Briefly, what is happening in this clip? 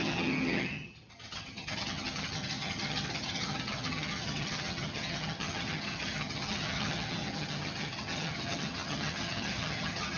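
1981 Chevy Camaro Z28's V8 revving hard during a burnout, the rear tyres spinning against the floor in a loud rushing hiss.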